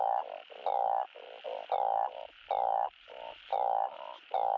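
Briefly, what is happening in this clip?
Truncate-snouted burrowing frog (Glyphoglossus molossus) giving its mating call.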